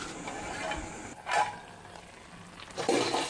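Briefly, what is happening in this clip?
Steel lid and cooking pot clinking and clattering.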